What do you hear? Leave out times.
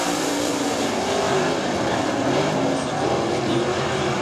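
Dirt modified race cars' V8 engines running flat out in a pack, their pitch rising and falling again and again as they accelerate down the straights and lift for the turns.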